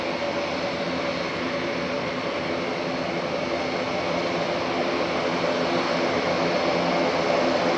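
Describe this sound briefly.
Airbus A400M's four TP400-D6 turboprop engines running as the aircraft taxis, a steady propeller drone with several even tones over a hiss. It grows louder as the aircraft turns towards the listener.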